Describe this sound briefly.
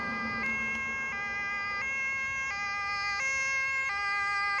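Road traffic noise.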